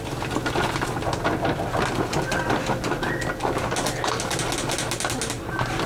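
Plastic bag of shredded mozzarella crinkling as it is handled and cheese is pinched out and sprinkled, with the densest rustling about four to five and a half seconds in.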